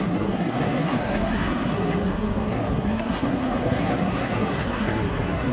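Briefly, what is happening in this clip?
Double-stack intermodal well cars of a freight train rolling past at close range.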